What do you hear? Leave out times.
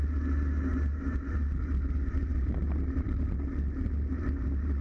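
Wind rushing over the microphone of a bicycle-mounted camera on a fast road descent: a loud, steady rumble with a hiss of the road passing under the tyres.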